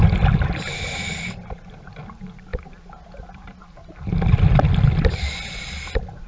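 A scuba diver breathing underwater through a regulator, twice about four and a half seconds apart: each breath a loud bubbling rush of air that ends in a hiss. A few faint sharp clicks fall between the breaths.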